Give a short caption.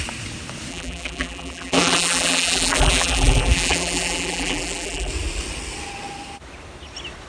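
Santa Cruz Nomad mountain bike riding past on a dirt trail.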